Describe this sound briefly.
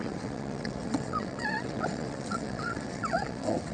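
Young puppies, nearly six weeks old, giving short, high whimpers and squeaks.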